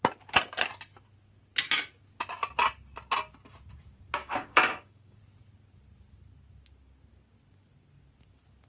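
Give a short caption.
Hard plastic cosmetic cases being handled and opened.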